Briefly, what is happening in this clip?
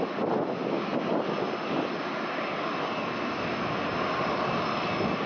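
The twin turbojet engines of a 1965 North American Sabreliner 40A idling on the ground, a steady rushing jet noise with a faint high whine on top.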